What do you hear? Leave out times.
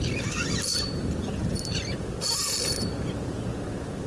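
Fishing reel buzzing in about eight short bursts of uneven length.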